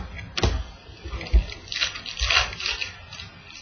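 Trading cards handled on a wooden tabletop: a few light knocks and thumps as cards and plastic card holders are set down, then a dry rustle of card stock or wrapper about two seconds in.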